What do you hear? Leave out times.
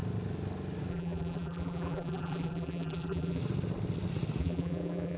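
Speedway motorcycle's single-cylinder methanol engine running hard, its revs rising and falling as the bike slides through the turns.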